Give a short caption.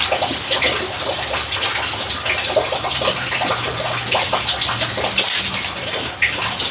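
Close-up eating sounds: wet chewing and lip smacking while eating rice and fried catfish with sambal by hand, a steady run of small clicks.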